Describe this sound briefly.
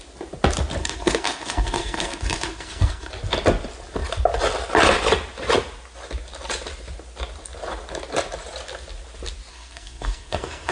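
Packaging of a 2020 Panini Prizm Draft football card box being torn open and crinkled by hand.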